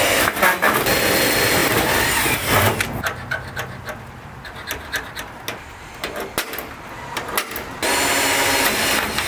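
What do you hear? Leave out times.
Cordless drill running as it bores rivet holes through aluminum sheet.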